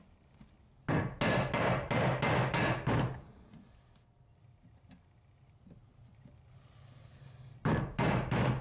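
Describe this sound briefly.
Quick hammer blows on a tool set against the edge of an old shaft seal in an NP208 transfer case bore, driving the seal out.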